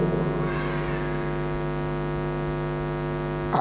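Steady electrical mains hum from the microphone and sound system, with a faint higher sound about a second in. A man's voice comes in at the very end.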